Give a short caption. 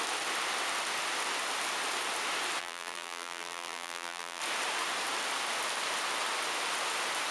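Heavy rain pouring onto asphalt pavement, a dense, steady hiss of drops striking the road.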